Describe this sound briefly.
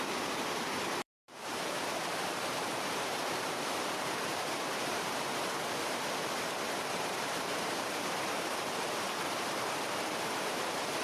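Whitewater rapids and a ledge waterfall on the upper Nantahala River at a 425 cfs release flow, making a steady, loud rushing roar.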